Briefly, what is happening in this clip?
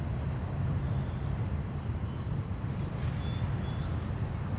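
Steady low outdoor rumble.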